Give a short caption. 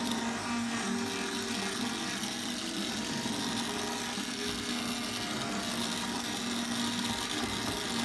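Electric immersion (stick) blender running steadily, its submerged blade puréeing thick chicken and parsnip soup in a stainless steel pot.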